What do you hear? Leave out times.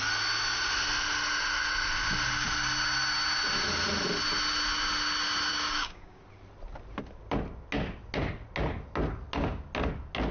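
Cordless drill-driver backing screws out of a wooden trellis panel: two short blips.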